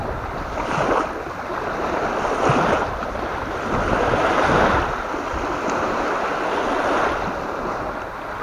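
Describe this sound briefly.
Strong gusty wind on the microphone with waves lapping at the shore, rising and falling in gusts.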